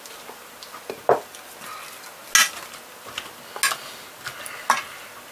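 Metal spoon clinking and scraping against an enamel pot while stirring sliced cucumber salad: about six separate clinks roughly a second apart, the loudest near the middle.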